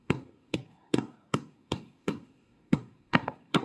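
A steady run of sharp taps, about ten of them at roughly two or three a second, from a small hand-held object striking a hard surface as a child works it in his lap.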